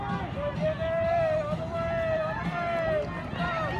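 A high-pitched voice shouting in a long, drawn-out call over crowd noise, typical of a spectator cheering on runners as they finish.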